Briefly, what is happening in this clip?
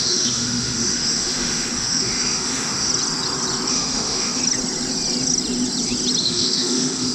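Steady high-pitched insect chorus shrilling without pause over a low steady hum.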